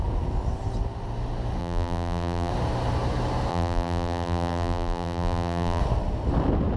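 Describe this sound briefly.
Mondial Turbine thrill ride in full motion, heard from the rider's seat: a steady machine hum from the ride's drive under rushing air, swelling and dipping a few times as the arm swings around.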